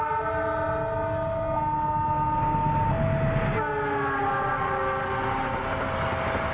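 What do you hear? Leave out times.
Indonesian diesel locomotive air horns (KAI CC 206 and CC 201) sounding a series of long multi-note blasts.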